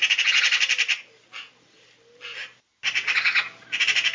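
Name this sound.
bird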